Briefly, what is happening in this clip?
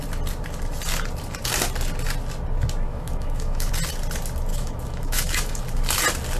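Foil trading-card pack wrappers being torn open and crinkled by hand, in a series of short, irregular rustling bursts.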